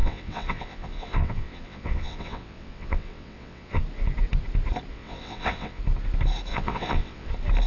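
Irregular knocks, clicks and rustles under a low rumble of wind on the microphone, with a quieter moment near the middle.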